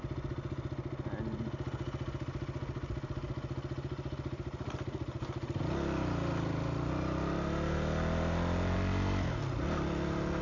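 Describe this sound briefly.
KTM motorcycle engine under way.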